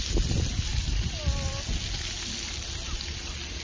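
Splash-pad water jets and sprayers running with a steady hiss of falling water. A child's short distant call comes about a third of the way in.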